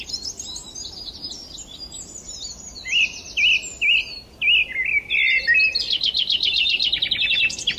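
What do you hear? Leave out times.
Several birds singing and chirping together, a dense mix of quick chirps, trills and rapid repeated notes.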